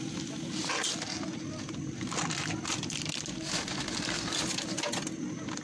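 A pot of water at a rolling boil gives a steady low rumble, over which a plastic pasta bag crinkles and crackles in scattered bursts as dry spaghetti is tipped from it into the pot.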